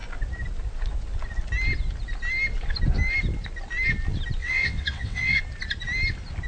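Helmeted guineafowl calling: a run of short, repeated chirping notes, about two or three a second, starting about one and a half seconds in.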